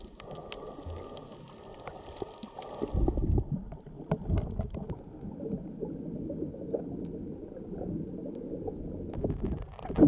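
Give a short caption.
Muffled underwater water noise from a camera held beneath the surface while snorkelling: a low sloshing, gurgling rumble with irregular louder surges.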